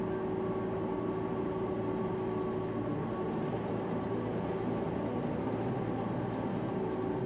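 Steady road and engine noise of a car cruising on a highway, heard from inside the cabin: an even rumble of tyres and wind.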